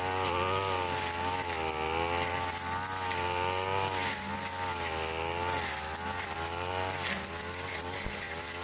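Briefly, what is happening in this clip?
Two-stroke backpack brush cutter running while slashing undergrowth, its engine note rising and falling over and over as the blade meets and clears the weeds.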